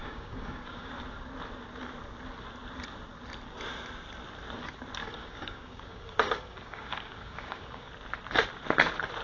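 Mountain bike rolling on a paved path: a steady hiss of tyre noise with a faint hum, then a few sharp knocks and rattles in the last few seconds as the bike goes over bumps.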